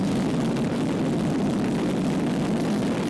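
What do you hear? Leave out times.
Triumph Trident 660's inline three-cylinder engine running steadily at highway speed, heavily mixed with wind buffeting on an unshielded microphone.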